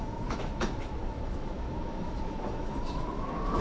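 Steady low rumble and a constant high hum inside a cruise ship's corridor, the background noise of the ship's machinery and ventilation, with two light clicks about half a second in; the hum rises slightly in pitch near the end.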